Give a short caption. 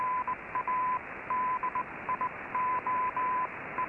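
Morse code received over a shortwave AM broadcast: a tone near 1 kHz keyed in short and long elements, over steady static hiss.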